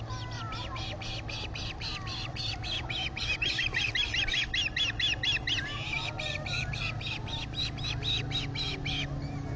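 Ospreys calling: a fast, even series of high chirps, about five a second, that grows louder in the middle and stops shortly before the end.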